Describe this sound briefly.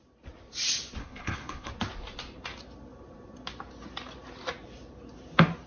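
Cola poured from a bottle into a metal pot onto a raw chicken.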